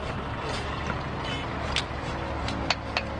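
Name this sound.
hammer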